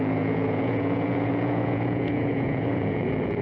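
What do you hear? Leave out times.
Stock car's engine heard from inside the cockpit under racing load. Its pitch climbs as the throttle opens on the straights and drops away when the driver lifts for the turns, lap after lap.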